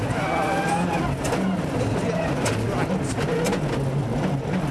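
Ford Focus WRC's turbocharged four-cylinder engine heard from inside the cabin, revving up and falling back over and over as the car is driven hard on a gravel stage. Loose stones give many sharp clicks and rattles against the car.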